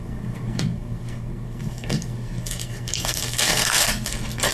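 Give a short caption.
A few faint clicks of trading cards being handled.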